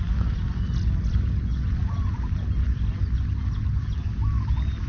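Outdoor ambience of a flooded paddy field: a few short, arching animal calls scattered over a steady low rumble.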